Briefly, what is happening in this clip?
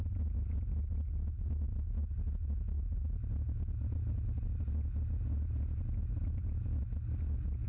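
Chevrolet Silverado pickup driving on a snowy road, heard as a steady, heavy low rumble of road, engine and wind noise picked up by a camera mounted on the outside of the truck.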